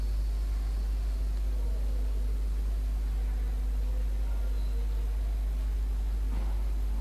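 Steady low-pitched hum with a fainter steady tone above it, unchanging throughout.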